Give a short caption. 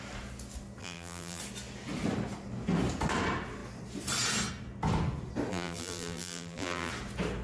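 Irregular metal clanks and clatter of a hydraulic floor jack being worked and steel jack stands being set under a side-by-side's front suspension arm, in clusters of sharp knocks.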